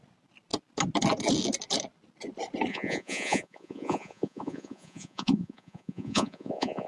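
Sharp clicks, knocks and scraping rustles as a pickup truck's bed cover is worked loose and eased open from inside.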